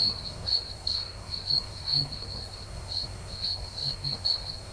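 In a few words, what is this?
cricket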